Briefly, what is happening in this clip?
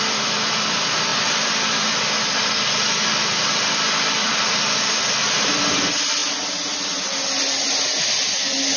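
Oxy-fuel cutting torch on a CNC table: the steady hiss of the preheat flame.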